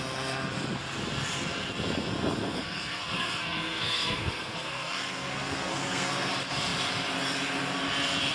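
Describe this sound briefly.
Several cadet go-kart two-stroke engines racing past, their whines rising and falling in pitch as the karts accelerate, brake and pass.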